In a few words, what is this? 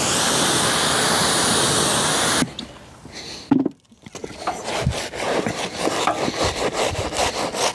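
brush scrubbing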